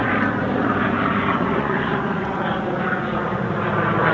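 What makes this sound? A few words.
aircraft engine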